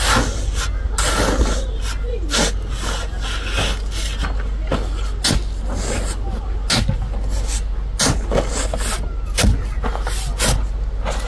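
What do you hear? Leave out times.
Metal shovel scraping and chopping into a heap of dry sand and cement being mixed by hand.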